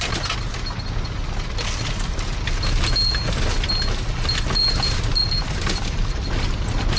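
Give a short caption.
Irregular crunching and rustling steps through forest litter over a low wind rumble on the microphone, with a thin high ringing tone that comes and goes in short pulses.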